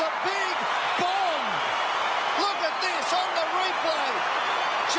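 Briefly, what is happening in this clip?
Large stadium crowd cheering after a goal: a steady roar with many individual yells and whoops rising and falling over it, and scattered clapping.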